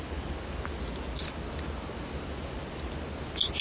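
Small metal clicks from tweezers handling lock pins against the lock cylinder and brass pin tray: a faint tick about one and a half seconds in, then two sharper clicks in quick succession near the end.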